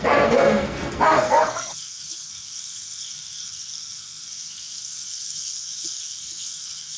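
A large dog barks twice in quick succession, loud and pitched, within the first two seconds. A steady hiss follows.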